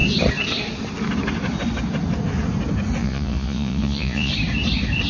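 Bully dog panting steadily in quick, even breaths, with high chirping in the background near the start and near the end.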